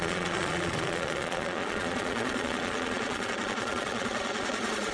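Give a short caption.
Drill press boring out the hole in a thick steel leaf-spring block with a large drill bit.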